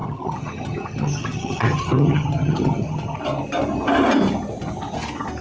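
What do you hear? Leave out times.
Metal kitchen tongs clattering and scraping against an iron tawa and gas burner grate in a few short bursts, as a roti is turned and puffed over the open flame, over a steady background hiss.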